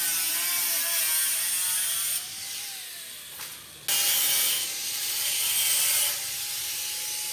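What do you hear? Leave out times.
Handheld angle grinder with a thin cut-off disc cutting a curved line through thin sheet steel, a hissing, grating cut with the motor's whine wavering as the disc loads and eases.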